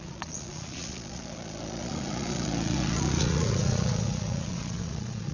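A motor vehicle's engine passing by, its low hum swelling to a peak about halfway through and then fading.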